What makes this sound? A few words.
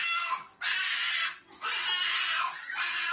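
dog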